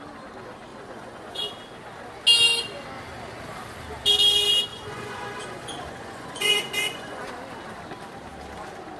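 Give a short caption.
Vehicle horns honking in busy street traffic.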